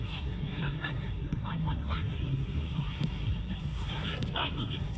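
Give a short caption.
Players and spectators shouting calls across a soccer field, over a steady low rumble.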